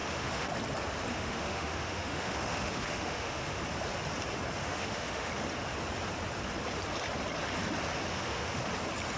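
Muddy river water rushing steadily, with splashing from Asian elephants wallowing and rolling in it.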